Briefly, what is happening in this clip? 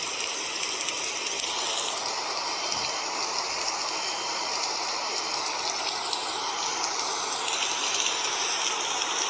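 Steady rushing noise like running water or rain, with faint wavering tones layered under it.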